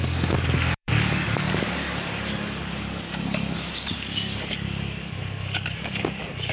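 Knocks and light clatter of a plastic feeding bowl carried in a puppy's mouth, over a low steady hum. The loudest knocks come about a half and one and a half seconds in.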